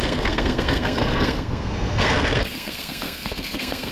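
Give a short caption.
Mountain bike descending a dirt trail: tyres on dirt and the bike rattling and knocking over bumps, with a rear hub's ratchet clicking while coasting and wind rumble on the microphone.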